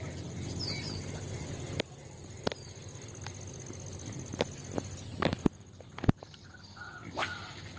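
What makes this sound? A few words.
bird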